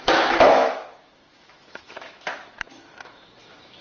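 Skateboard on a concrete floor: two sharp knocks close together with a rough scrape of the board, as in a flip-trick attempt, then a few faint light taps.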